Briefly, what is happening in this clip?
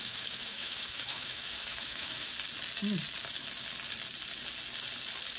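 Kimchi dumplings frying in oil in a frying pan.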